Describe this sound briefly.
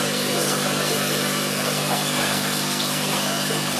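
Aquarium filter pump running steadily: a low mechanical hum with a constant wash of running water.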